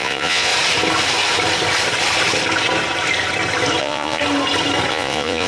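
Water pouring steadily from a garden hose and splashing onto a tiled floor.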